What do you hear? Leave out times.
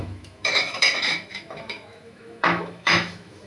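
Knocks and clinks of kitchenware against a ceramic plate of fried shrimp being readied with rice flour for mixing.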